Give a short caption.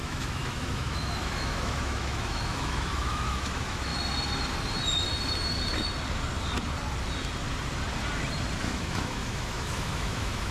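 Steady road and traffic noise heard from a moving motorcycle, dominated by a heavy low rumble.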